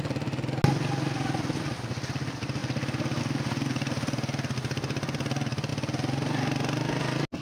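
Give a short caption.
Motorcycle engine running steadily while riding a rough mountain dirt track.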